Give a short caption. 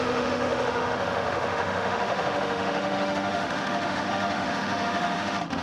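V8 engine on its first start after new cylinder heads and a camshaft.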